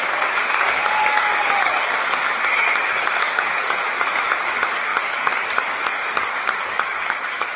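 Large audience applauding: dense, sustained clapping that eases off slightly near the end.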